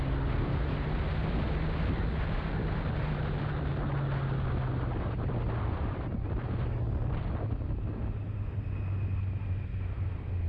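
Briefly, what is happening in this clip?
Kawasaki motorcycle engine running at a steady cruising pace under heavy wind noise on the microphone.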